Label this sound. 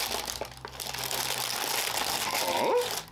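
paper wrapper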